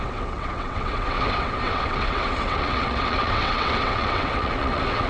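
A steady mechanical whine holding one high pitch, over a background hiss.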